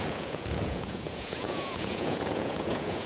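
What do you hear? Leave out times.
Consumer fireworks going off all around without pause: dense rapid crackling and banging from firecrackers, fountains and aerial bursts, with a few short whistling glides.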